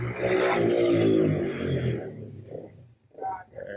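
A man's voice making a drawn-out wordless sound, low-pitched and breathy, for about two seconds, followed by a short murmur near the end.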